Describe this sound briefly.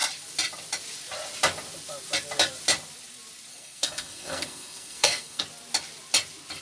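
Shredded cabbage stir-frying in a hot pan.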